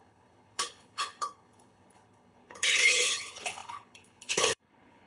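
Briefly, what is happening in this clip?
Steel spoon clinking against a steel bowl and the pressure cooker while boiled bottle gourd is scooped out: a few separate clinks.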